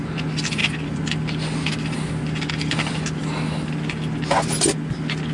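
Light clicks and taps of small plastic and metal parts being handled on an RC buggy chassis, with a louder pair of clicks about four and a half seconds in, over a steady low hum.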